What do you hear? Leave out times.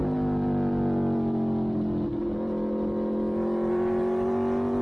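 Aprilia Tuono V4 engine heard through an Arrow GP exhaust while riding, its pitch rising under acceleration and falling off the throttle. There are several sudden steps in pitch where the rider changes gear.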